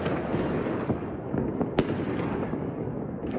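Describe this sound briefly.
Fireworks and firecrackers going off all across a city at once: a dense, unbroken rumble and crackle of distant bursts.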